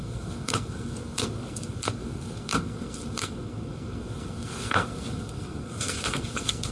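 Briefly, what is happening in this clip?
Stack of baseball cards in rigid clear plastic holders flipped through one at a time.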